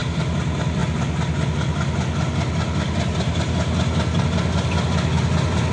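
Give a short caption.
Diesel engine (ALCO 251) of a RITES WDG-3A diesel-electric locomotive running as it hauls empty BOXNHL wagons at shunting speed.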